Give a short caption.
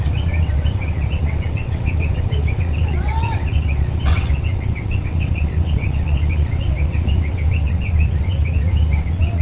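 Steady low rumble of a hydra crane's diesel engine running.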